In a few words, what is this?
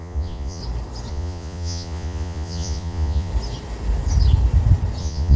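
bird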